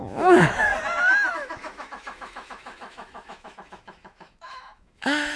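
A man's comic vocal noise close to the microphone: a falling voiced cry, then a long run of quick creaky pulses, about seven a second, fading away like a drawn-out snicker. Near the end a held voiced 'aah' begins.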